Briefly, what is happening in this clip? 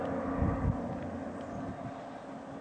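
A steady low mechanical rumble, like a distant motor vehicle, slowly fading away.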